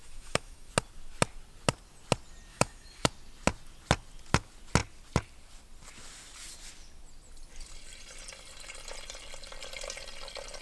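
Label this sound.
stake hammering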